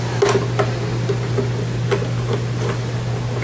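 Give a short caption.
Brass fitting being screwed by hand onto the plastic threads of a water softener bypass valve.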